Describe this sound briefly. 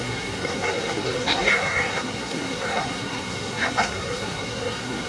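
Kitten's short barking calls at a fly she is hunting.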